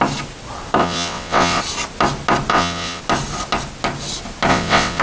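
Chalk writing on a blackboard: a string of short, irregular taps and scratches as the strokes are written.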